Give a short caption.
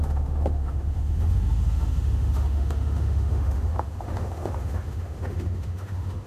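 The motorhome's 440 V8 with a Thermo-Quad carburetor running.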